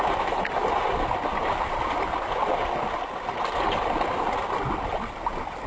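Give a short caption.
Water splashing and churning steadily, with small knocks, as piranhas thrash at bait held at the surface on a line.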